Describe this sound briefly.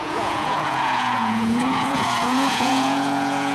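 Rally car engine held at high revs as the car passes through a bend.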